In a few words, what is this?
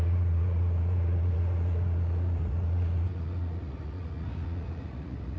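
crane engine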